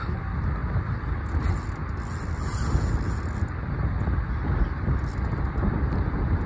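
Wind buffeting an open-air microphone: a steady, uneven low rumble.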